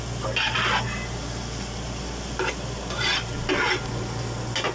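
A metal spoon stirring and scraping inside an aluminium stockpot as onion, garlic and chili sauté in oil, in about five short, irregular strokes over a steady low hum.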